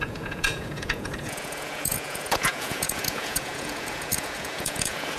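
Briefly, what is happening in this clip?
Scattered small metallic clicks and clinks of steel bolts and special tools being unscrewed, lifted out and threaded by hand on a motorcycle clutch pressure plate.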